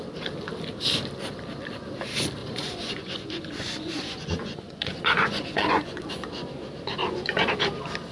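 Rottweiler puppy breathing softly, with a few brief scratchy rustles about halfway through and again near the end as it is handled.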